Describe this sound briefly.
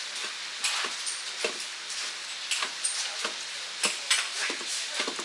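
Kitchen work: frequent irregular clicks and knocks of utensils over a steady sizzling hiss.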